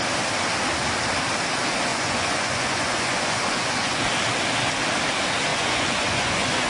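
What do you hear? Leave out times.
Heavy rain mixed with hail pelting down: a steady, even hiss.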